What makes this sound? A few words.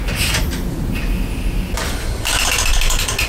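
air engine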